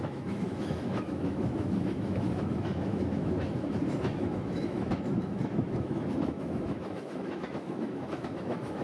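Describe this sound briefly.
Heritage railway carriage running along the track.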